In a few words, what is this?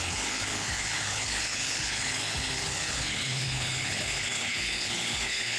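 car polisher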